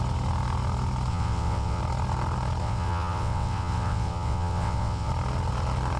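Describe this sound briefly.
Piston engine and propeller of a single-engine light aircraft running at low power on the ground.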